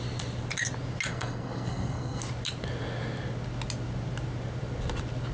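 A handful of small, sharp clicks from fountain pen caps and barrels being handled and the caps posted onto the pen ends, the loudest about half a second in, over a faint steady low hum.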